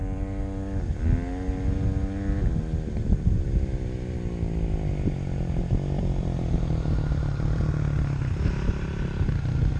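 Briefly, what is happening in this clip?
Dirt bike engine revving and accelerating.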